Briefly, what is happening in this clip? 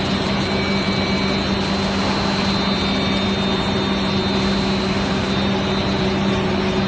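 Foundry moulding machine and conveyor chain line running, a steady mechanical hum with one constant tone.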